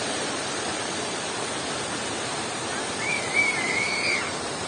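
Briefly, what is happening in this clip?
Artificial waterfall pouring into a shallow tiled pool: a steady rush of falling water.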